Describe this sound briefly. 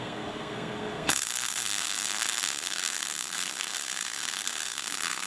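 MIG welder arc crackling steadily as a bead is run on a steel control arm mount bracket.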